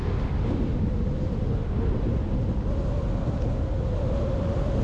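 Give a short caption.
Car driving, heard from the recording vehicle: steady road and wind rumble with a hum that drifts slightly up and down in pitch.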